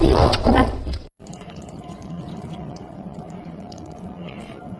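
Close-miked chewing and wet mouth clicks for about a second. Then an abrupt cut to a quieter stretch: a low steady hum with faint scattered clicks and drips, as rice noodles are lifted dripping from a bowl of broth.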